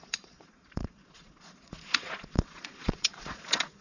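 Irregular light clicks and knocks of equipment being handled, more frequent in the second half.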